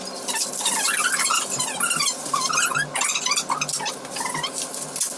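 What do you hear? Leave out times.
Small dog whining in high, squeaky rising and falling glides.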